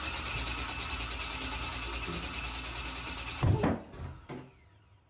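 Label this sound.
car engine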